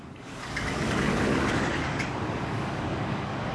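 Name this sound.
traffic noise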